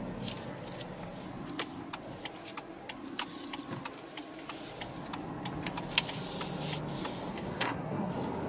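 Steady ticking of a BMW 1 Series' turn-signal indicator inside the cabin, over a low hum of engine and road noise that fades in the middle.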